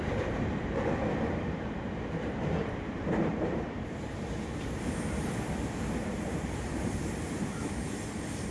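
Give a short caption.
Running noise heard inside a JR East E231 series 1000 electric commuter car in motion: a steady rumble of wheels on the rails.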